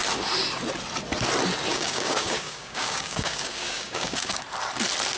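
Rolled diamond painting canvas being unrolled and smoothed flat by hand, its paper cover rustling and crinkling with small ticks and taps. The rustle gets louder about four and a half seconds in.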